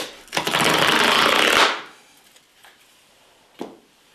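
Perforated tear strip of a cardboard shipping box ripped open in one quick pull, a loud rapid rattling tear lasting just over a second. A light knock of the box follows near the end.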